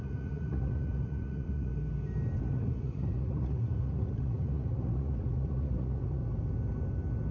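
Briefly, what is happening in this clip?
Cabin noise of an ATR 42-600 turboprop landing: a steady drone from its Pratt & Whitney PW127 engines and propellers with a high steady tone.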